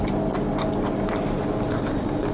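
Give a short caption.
A man eating at close range: chewing mackerel simmered in miso, with frequent light clicks of wooden chopsticks against the dish, picked up by a clip-on microphone on his chest.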